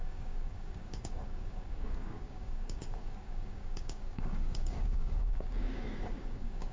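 Computer mouse button clicking about six times, spaced out, each click a quick press-and-release pair.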